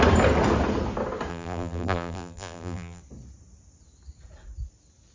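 Wooden sliding door rolling open along its track: a rumbling scrape that fades away over about three seconds, with two sharp knocks near its end.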